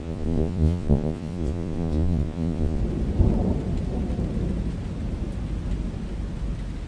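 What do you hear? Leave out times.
Steady rain falling, with a long roll of thunder.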